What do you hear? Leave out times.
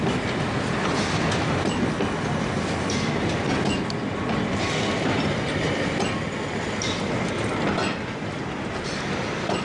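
A steam tank locomotive and its two-axle passenger coaches rolling past at low speed. The wheels click over the rail joints in a steady run of knocks, and the sound slowly fades as the train moves away.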